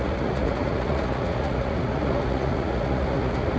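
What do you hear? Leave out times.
Engine and road noise inside a moving vehicle's cab, a steady drone while driving at road speed.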